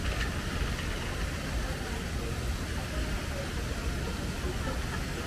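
Steady outdoor ambience: a constant low rumble under an even hiss, with no single sound standing out.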